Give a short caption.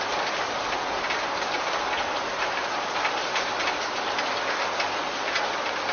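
Heavy rain falling steadily on a corrugated roof and running off its edge in streams.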